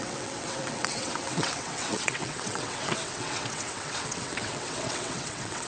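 Scottish Fold cat grooming itself close up, licking its paw: irregular small clicks and ticks.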